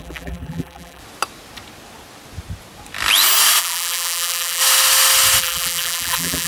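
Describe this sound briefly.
Power drill boring holes through metal jar lids backed by a block of wood.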